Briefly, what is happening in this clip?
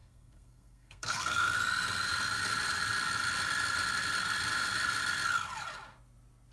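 Small electric food chopper grinding tomato for salsa: a few clicks as it is set up.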